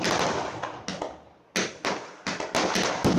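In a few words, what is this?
fireworks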